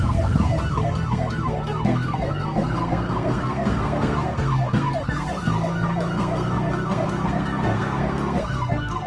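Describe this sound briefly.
Police siren in a fast yelp.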